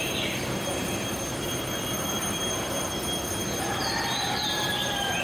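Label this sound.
bird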